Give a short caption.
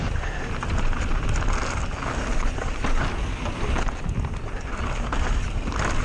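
Wind buffeting the microphone of a camera riding a descending mountain bike, with a low rumble of tyres rolling over dirt singletrack and frequent short knocks and rattles from the bike over bumps.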